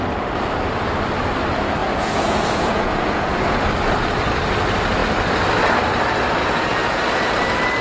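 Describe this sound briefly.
Scania V8 trucks driving past one after another, engines pulling steadily over tyre and road noise.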